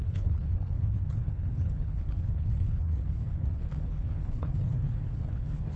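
Steady low wind rumble on the microphone, with a few faint clicks.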